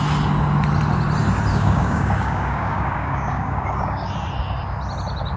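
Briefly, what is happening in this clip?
Outdoor ambience: a steady background noise with faint bird chirps.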